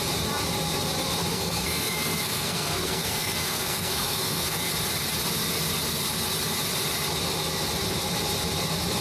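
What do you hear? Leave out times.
Sawmill band saw running steadily, its blade ripping a log lengthwise into planks: a continuous loud machine hiss with a steady hum underneath.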